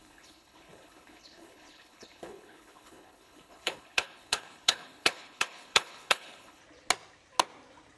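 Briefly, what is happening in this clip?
Series of sharp strikes of a tool on wood.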